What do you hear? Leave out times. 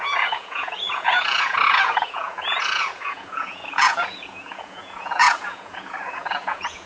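A large flock of demoiselle cranes calling, many overlapping calls running on without a break.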